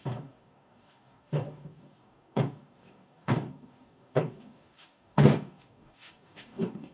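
Battery cordless drills set down one at a time on a folding table top: a series of about eight knocks, roughly one a second, the loudest about five and a half seconds in.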